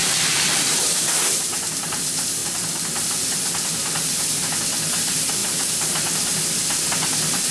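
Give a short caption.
Mazak Optiplex 3015 fiber laser cutting 0.8 mm stainless steel with nitrogen assist gas: a loud, steady hiss of gas and cut that briefly dips and swells several times. A faint, steady high whine runs over it.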